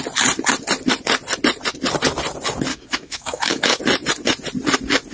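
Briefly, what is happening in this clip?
Close-miked chewing of lump charcoal: dense, rapid crunching and crackling that goes on with only brief pauses.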